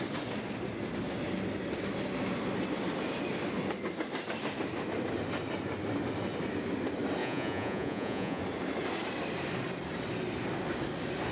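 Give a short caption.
CSX double-stack container train.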